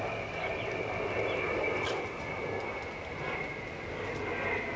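Steady outdoor background noise with a thin, high, steady tone, broken by one sharp click about two seconds in.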